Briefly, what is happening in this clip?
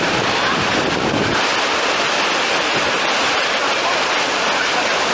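Wave pool's machine-made waves rushing and breaking in a steady, surf-like wash of water, with the voices of many bathers mixed in.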